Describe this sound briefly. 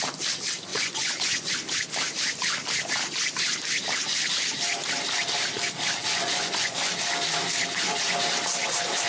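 Rubbing and scrubbing played as percussion.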